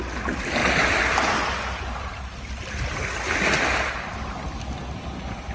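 Strong wind blowing in gusts, surging twice over a steady low rumble.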